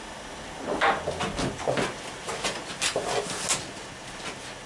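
A string of light clicks and knocks, short and sharp, the loudest about a second in and again past three and a half seconds.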